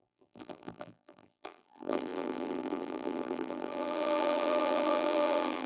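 Countertop blender blending diced figs in kombucha. A few clicks as the lid goes on and the control is set, then the motor starts about one and a half seconds in and gets louder as it speeds up. Near the end it winds down with a falling whine.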